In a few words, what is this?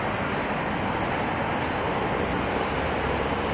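traffic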